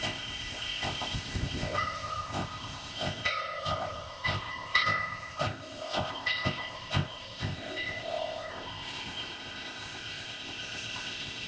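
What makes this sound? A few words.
steam locomotive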